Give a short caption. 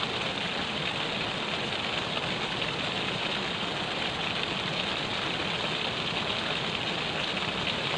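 Steady rushing noise of flowing river water, even and unbroken throughout.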